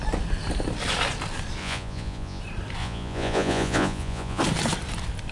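A person breathing unevenly, with a few short audible breaths, the clearest near the middle and toward the end, over a low steady background hiss.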